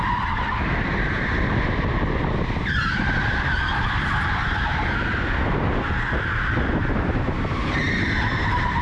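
Onboard sound of an electric go-kart lapping: the electric motor's whine falls about three seconds in and climbs again near the end, over a steady rumble of tyre and wind noise.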